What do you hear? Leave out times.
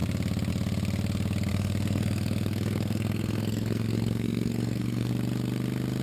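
1946 Harley-Davidson WL's 45 cubic-inch flathead V-twin running hard under load, heard from on board the bike.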